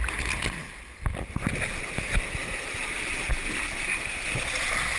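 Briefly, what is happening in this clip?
Water rushing through an enclosed water-slide tube as a rider slides down it, with scattered knocks against the tube walls.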